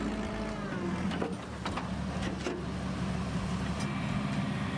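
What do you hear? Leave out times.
Six-cylinder diesel engine of an International Harvester 1046 tractor running under way, its pitch rising and falling again and again as the revs change.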